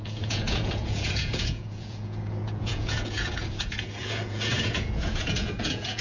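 Scrap sheet metal and spiral metal ductwork scraping and clanking as they are shifted by hand on a loaded trailer, in irregular knocks and scrapes, over a steady low hum.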